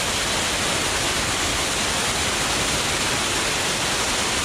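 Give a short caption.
Waterfall cascade, water rushing steadily over rocks.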